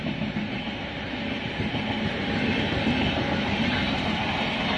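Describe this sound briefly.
Express train's LHB passenger coaches passing close by at speed without stopping: a loud, steady rumble of wheels on rail, with the clatter of wheels crossing rail joints.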